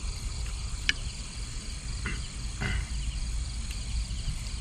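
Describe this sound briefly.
Steady night-time chorus of calling creatures, a high, evenly repeating trill, over a low rumble.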